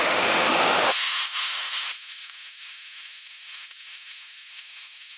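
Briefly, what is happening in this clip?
Oxy-fuel cutting torch hissing as it cuts through heavy steel plate, heard in edited stretches.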